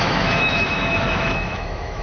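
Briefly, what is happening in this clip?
Freight cars rolling slowly through a switching yard: steel wheels rumbling on the rails, with brief high-pitched wheel squeals.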